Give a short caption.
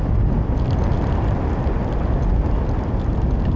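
Wind buffeting the microphone of a camera hanging under a high-altitude balloon as air streams past the flight line.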